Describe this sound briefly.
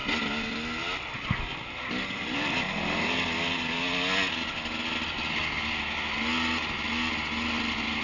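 Two-stroke engine of a 2011 KTM 300 dirt bike, revving up and down continually while riding a rough trail, with frequent sharp knocks from the bike over the bumps.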